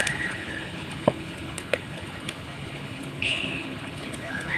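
Dry firewood sticks knocking together as they are pushed into a clay cooking stove, two light knocks about a second apart; a chicken calls briefly near the start and again near the end.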